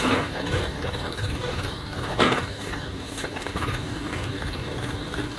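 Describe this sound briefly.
Diesel engines of a farm tractor and a JCB 3DX backhoe loader running steadily, with a few sharp knocks during the loading.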